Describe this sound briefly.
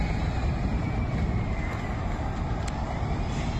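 City street traffic ambience.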